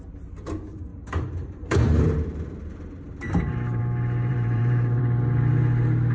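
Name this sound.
microwave oven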